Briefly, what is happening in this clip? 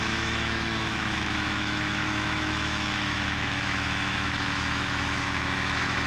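A light aircraft's propeller engine, the DG-800A motor glider's, running steadily while taxiing.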